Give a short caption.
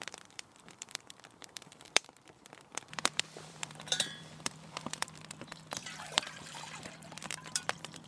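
Split-wood campfire crackling and popping with many sharp snaps.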